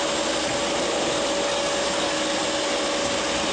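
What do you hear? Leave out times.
Machinery running steadily: an even, loud whooshing noise with faint wavering hum tones and no separate strokes or knocks.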